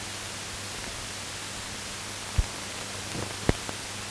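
Steady hiss and low hum with no recorded sound, the noise of a silent film's transfer, broken by a few sharp clicks, the loudest about two and a half and three and a half seconds in.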